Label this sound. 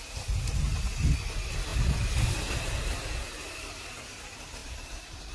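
wind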